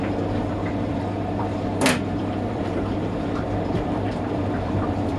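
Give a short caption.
A running pot still with a steady hum and the trickle of distillate into a glass jug.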